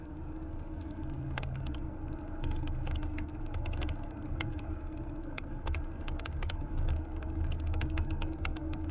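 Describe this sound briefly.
Road noise heard from inside a moving car's cabin: a steady low rumble of engine and tyres, with many small ticks and rattles scattered throughout.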